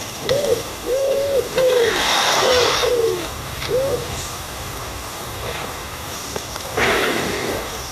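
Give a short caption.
A bird cooing.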